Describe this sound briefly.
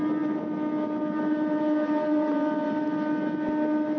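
Train running with a steady rumble and wind noise.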